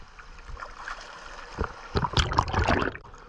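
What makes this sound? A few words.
water splashing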